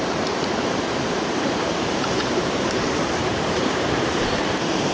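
Rushing water of a mountain stream running high after days of rain, pouring through a rocky rapid in a steady hiss. A brief click sounds near the end.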